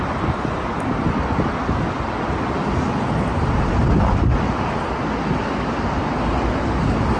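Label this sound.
wind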